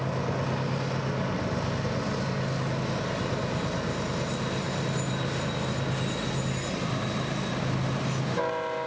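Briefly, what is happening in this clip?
Diesel freight locomotives running as they approach and pass.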